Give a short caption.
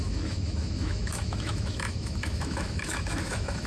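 Chewing and crunching a crisp cream-filled rolled wafer stick (YBC Picola), heard as scattered small crackles and clicks over a steady low hum.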